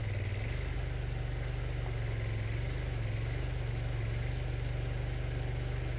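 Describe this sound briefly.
Kohler 27 hp Command Pro V-twin engine of a Boxer 427 mini skid steer running steadily while the hydraulic rotating grapple is worked over logs. The engine note wavers briefly a few times.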